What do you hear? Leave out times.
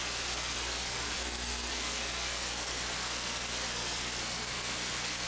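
Steady loud static hiss with a low electrical hum underneath, the audio channel of an analog FPV video link carrying no real sound.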